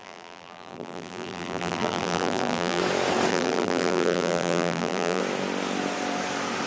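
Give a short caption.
Airbus A330's twin jet engines running as the airliner taxis and lines up.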